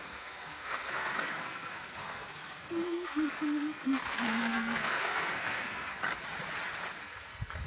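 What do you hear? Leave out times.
Skis scraping and hissing over packed snow, swelling with each turn.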